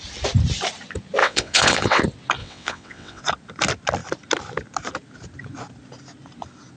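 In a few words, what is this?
car door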